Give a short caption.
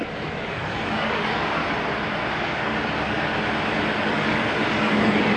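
Heavy wrecker diesel engines running steadily under load while a tanker is pulled upright.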